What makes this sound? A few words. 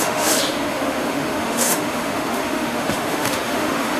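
eating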